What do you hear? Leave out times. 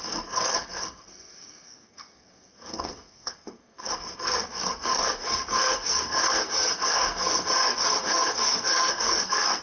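Hand saw cutting planed pine timber in steady back-and-forth strokes. The strokes start light.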